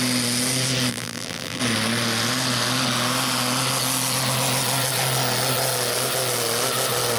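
Turbocharged diesel engine of an International supersport pulling tractor running flat out under full load while dragging a weight-transfer sled. It holds a steady pitch, which wavers a little in the second half.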